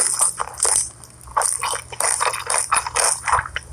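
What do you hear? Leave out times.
Close-miked ASMR eating.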